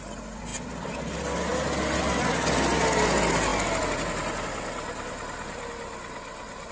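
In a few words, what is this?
tractor engine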